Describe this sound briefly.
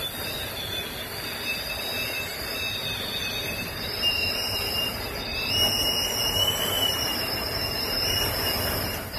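Hurricane wind whistling at a closed window: several high, wavering whistles that slowly drift in pitch over a steady rush of wind.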